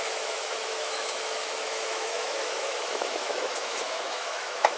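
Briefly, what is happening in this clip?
Steady machine-like rushing noise with a faint steady hum.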